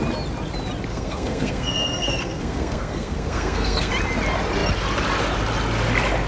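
Outdoor ambience: scattered short high bird chirps over a low steady rumble, the chirping getting busier about halfway through.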